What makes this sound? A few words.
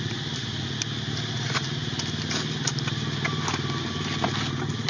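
footsteps on leaves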